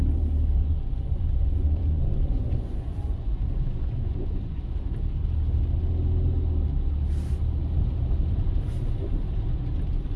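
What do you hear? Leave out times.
Car on the move, heard through a dashcam: a steady low rumble of road and engine noise.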